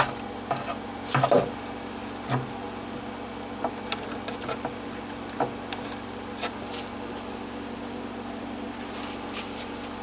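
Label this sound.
clamp handling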